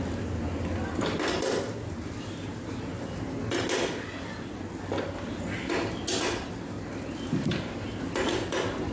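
Steel wrench tightening the 12 mm bolts on the reverse gear shifter inside an open Maruti Suzuki Alto 800 gearbox casing: sharp metal clinks, mostly in pairs, every couple of seconds.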